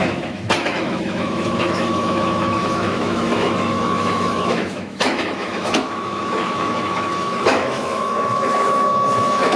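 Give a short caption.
Candy-making machine with grooved steel rollers running on a rope of hard candy.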